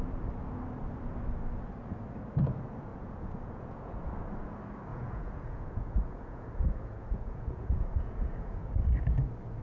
so hot. chinqi listens from yukikos roof. some workers return to homebase and JUST as the FIRE MONKEY hour draws to a close and the FIRE BIRD hour begins eka emerges from the office and we are done here!
28 June, 16:52